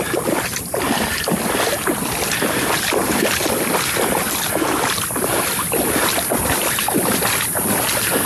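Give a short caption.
Footsteps wading through shallow water in a mangrove channel, a continuous run of irregular splashes and sloshes.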